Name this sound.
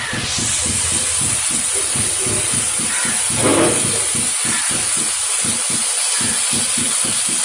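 frying food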